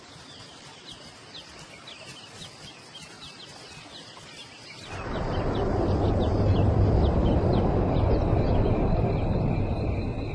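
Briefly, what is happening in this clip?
Evening bush ambience: a bird gives a string of short repeated chirps over a faint high insect hum.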